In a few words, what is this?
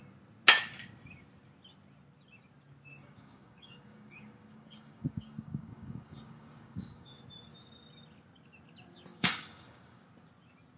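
baseball bat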